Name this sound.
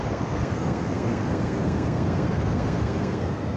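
surf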